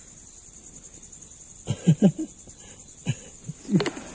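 Crickets chirping in a steady, high-pitched pulsing trill, with a couple of short low sounds about one and a half and three and a half seconds in.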